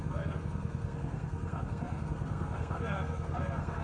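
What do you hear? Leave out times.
Boat engine running steadily.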